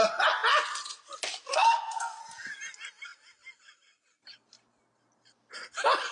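A man laughing, fading out over about three seconds, with one sharp smack about one and a half seconds in.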